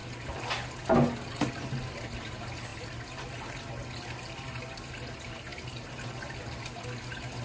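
A single sharp knock about half a second in, with a fainter knock half a second later, over a low steady hum.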